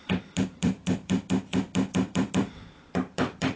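Small hammer tapping a glued metal pin into a PVC-pipe sword handle in quick, even blows, about four a second, with a short pause a little past halfway before the tapping resumes.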